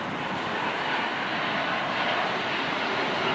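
Jet engines of a Boeing 737-800 (CFM56 turbofans) on final approach to landing, a steady rushing roar that grows slightly louder near the end as the airliner comes close.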